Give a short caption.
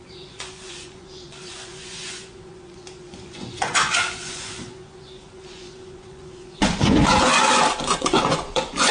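Metal trowel scraping and clinking against render in irregular short strokes, over a dozen of them, while a wall is being rendered. A faint steady hum runs underneath.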